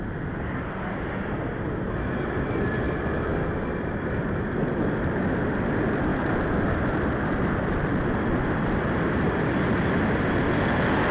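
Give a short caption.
Loud, steady rush of wind on the microphone of a camera moving on a bicycle, mixed with road noise from city traffic.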